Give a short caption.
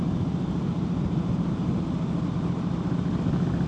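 Harley-Davidson Heritage Softail's V-twin engine running steadily at cruising speed, with the rush of riding wind, heard from the rider's seat.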